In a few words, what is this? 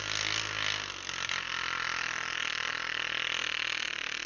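dirt bike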